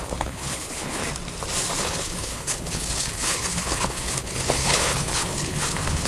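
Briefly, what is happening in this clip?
Plastic courier mailer and bubble wrap crinkling and rustling as the package is handled and the bubble-wrapped box is slid out of the bag.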